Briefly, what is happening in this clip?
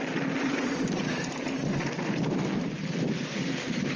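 Mountain bike rolling fast downhill: tyre noise over loose dirt and gridded pavers, wind on the microphone, and the bike rattling.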